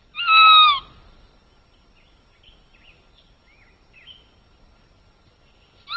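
Cougar giving two short whistling chirps, each about half a second long with a slight fall at the end, about six seconds apart: the bird-like contact calls cougar mothers and kittens use to keep in touch. Faint small bird chirps sound between them.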